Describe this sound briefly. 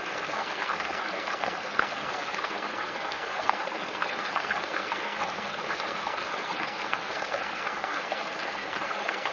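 Small spring creek trickling and splashing over rocks down a little cascade, a steady rush of running water.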